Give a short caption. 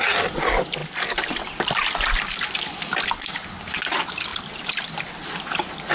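Creek water sloshing and trickling as gold pans are handled in the water, with scattered small clicks and splashes.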